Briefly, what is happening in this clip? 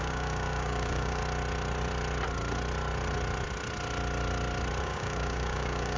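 Small gas engine of a Countyline 25-ton hydraulic log splitter running steadily at speed, its note shifting briefly several times as the splitter works logs.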